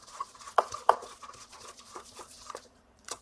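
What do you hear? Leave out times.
Hand screwdriver driving the large screws through a circuit board into the metal heatsink: two runs of rapid, rhythmic scraping clicks as the screws turn.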